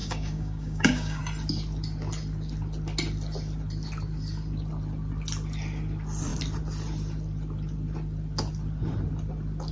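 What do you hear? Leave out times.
People eating chow mein noodles and momos with forks: scattered short clinks of forks on plates, chewing and slurping of noodles, over a steady low hum.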